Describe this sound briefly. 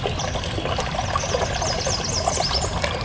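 Stream water running steadily.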